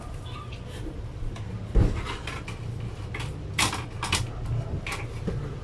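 Scattered knocks and clicks of someone moving about at a table, with a sharp thump about two seconds in and a few lighter knocks after it, over a low steady hum.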